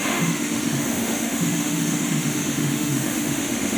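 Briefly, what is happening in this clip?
Steady hiss of a compressed-air paint spray gun spraying, over a steady low hum.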